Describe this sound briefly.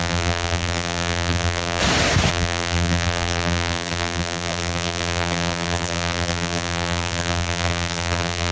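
Heavy hurricane rain pouring steadily onto a pool, its deck and a lake, a dense even hiss.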